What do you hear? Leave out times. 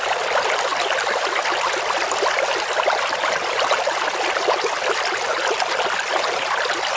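Steady, even rush of flowing water, thin and hissy with no low rumble.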